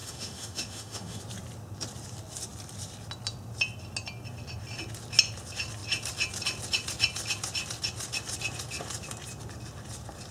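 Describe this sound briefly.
Light metallic clicks and clinks of steel bolts being fitted and threaded by hand through a brake rotor into a wheel hub, with stretches of fast light ticking and a few sharper clinks.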